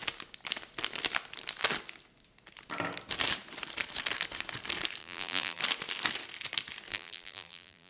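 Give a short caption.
Clear plastic MRE accessory bag and the small packets inside it crinkling and rustling as they are handled, in irregular bursts with two short pauses.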